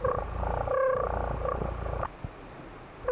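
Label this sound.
turkey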